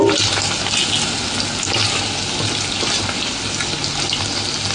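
Paneer cubes shallow-frying in hot oil in a nonstick kadhai, with a steady sizzle and scattered crackling pops, stirred with a wooden spatula.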